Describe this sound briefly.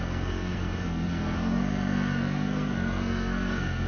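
CFMOTO ATV on Camso rubber snow tracks driving along, its engine running steadily with small rises and dips in pitch.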